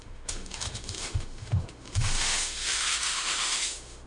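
A trading-card pack's foil wrapper crinkling and being crumpled, after a few soft knocks of handling.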